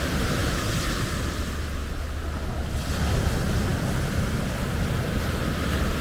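Small sea waves breaking and washing up a sand-and-boulder shore: a steady rushing surf with a low rumble underneath.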